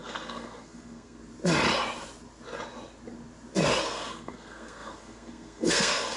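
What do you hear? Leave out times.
A man's forceful, effortful exhales, about eight of them, one with each overhead dumbbell press, each a short breathy push that drops in pitch.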